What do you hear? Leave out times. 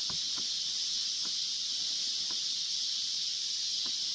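Steady, high-pitched chorus of night-singing insects, with a few faint ticks beneath it.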